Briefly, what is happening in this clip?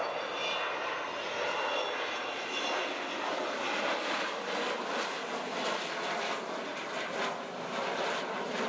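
Avro Vulcan bomber's four Rolls-Royce Olympus turbojets on a low flypast.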